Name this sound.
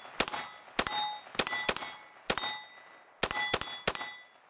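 gunshot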